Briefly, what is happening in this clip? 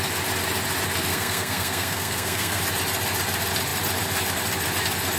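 Rice combine harvester's diesel engine running steadily, a low, even drone that does not change.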